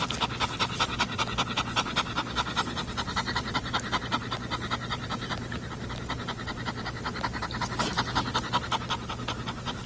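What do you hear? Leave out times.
Yorkshire terrier bitch in labour panting rapidly and faintly in quick, shallow breaths.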